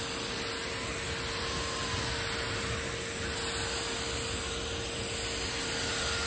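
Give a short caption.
Turbine-driven paint sprayer running steadily, its motor whining under a constant hiss of atomised primer from the spray gun.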